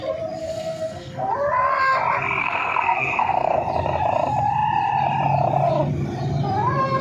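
Rooster crowing: one long drawn-out crow lasting about four seconds, with a brief shorter call just before it and another near the end.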